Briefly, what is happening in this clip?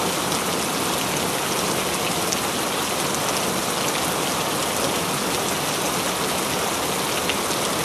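Heavy rain falling steadily: an even, unbroken hiss with many small drop ticks.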